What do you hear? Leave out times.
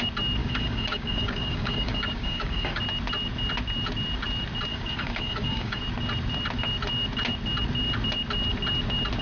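Fire burning, with irregular crackles and pops over a low rumble, and a steady high whine beneath.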